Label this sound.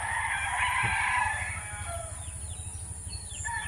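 rooster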